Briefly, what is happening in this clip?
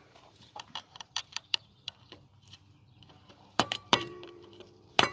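Hammer striking a flat-tip screwdriver to knock the locking tabs off steel fifth wheel mounting bolts: sharp metallic clinks in bunches of a few blows with short pauses between, some blows leaving a brief ring.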